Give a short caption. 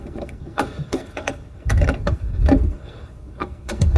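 Metal wrench working a nut on an antenna mounting stud as it is tightened: a run of irregular metallic clicks and clinks.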